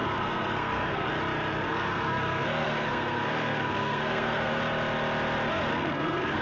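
An electric RC speedboat's motor whining as the boat runs across the water, picked up from a camera on its deck. The pitch dips and rises several times as the speed changes.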